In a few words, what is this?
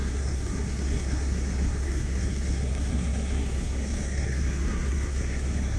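excavator engine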